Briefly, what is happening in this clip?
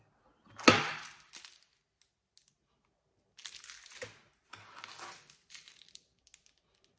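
Crinkling and rustling of packaging as small model parts are pulled out of a foam tray, in several bursts.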